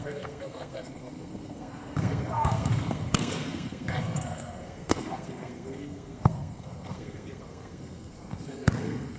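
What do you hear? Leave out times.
Basketballs bouncing on a hardwood gym floor.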